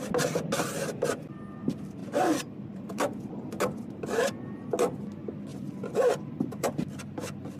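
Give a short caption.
Metal drywall knife scraping wet joint compound across a drywall patch, in a run of short, irregular strokes.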